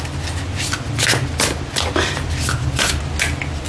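A tarot deck being shuffled by hand: a string of short, sharp card slaps, two or three a second, the loudest about a second in, over a steady low hum.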